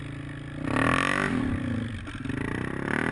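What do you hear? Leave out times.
Quad's engine revving and running under load through deep snow.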